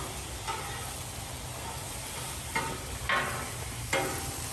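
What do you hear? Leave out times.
Thin-sliced ribeye steak and onions sizzling on a flat-top griddle.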